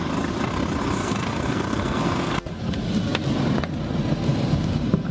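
Waste-oil burner running at low output into a brick furnace: a steady roar of flame and electric blower, broken briefly about two and a half seconds in.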